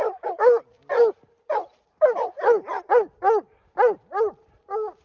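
Young hound barking treed at the base of a tree, a fast run of short, pitched barks at about two to three a second: the chop of a squirrel dog treeing, signalling that a squirrel is up the tree.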